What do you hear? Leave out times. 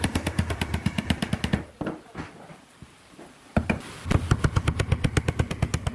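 Cordless impact driver driving screws into pine chair slats.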